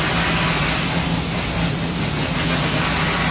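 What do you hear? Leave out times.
Steady machinery hum of a ship's machinery space.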